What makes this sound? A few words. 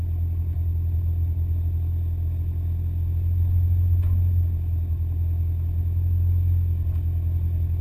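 car engine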